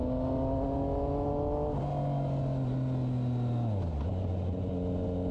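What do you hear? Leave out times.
Yamaha MT-09's three-cylinder engine being ridden up through the gears.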